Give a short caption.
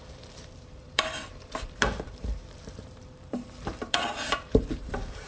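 Wooden spoon stirring hot, freshly pressure-cooked chicken fried rice in the cooker's inner pot: a handful of separate scrapes and scoops against the pot, with a faint steady tone underneath.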